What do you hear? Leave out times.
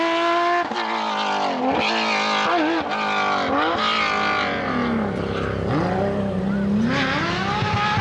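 Porsche 997 GT3 rally car's 3.6-litre flat-six at high revs, climbing in pitch under full throttle with quick sharp cuts at the upshifts of its sequential gearbox.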